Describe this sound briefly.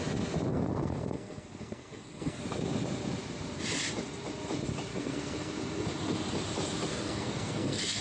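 Double-deck electric commuter train passing close alongside the platform, its wheels clattering over the rail joints in a steady run.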